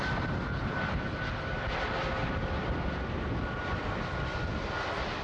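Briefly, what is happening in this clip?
Rolls-Royce Trent 700 jet engines of an Airbus A330-343 on the landing rollout, their whine slowly falling in pitch as the airliner slows.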